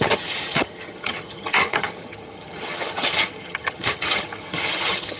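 Rustling of a satin cloth and handling noises as a kitten is moved about on it, with a few sharp clicks; the loudest come about one and two seconds in.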